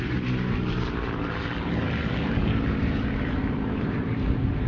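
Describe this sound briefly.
Propeller aircraft engines running with a steady drone, their pitch shifting slightly.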